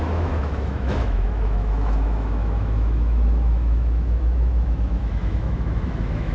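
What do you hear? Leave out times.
Mahindra Scorpio SUV's engine idling with a steady low rumble, heard from beneath the vehicle near the exhaust.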